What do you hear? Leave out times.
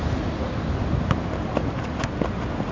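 Wind rumbling on the camera microphone, with a few brief distant shouts and several sharp knocks.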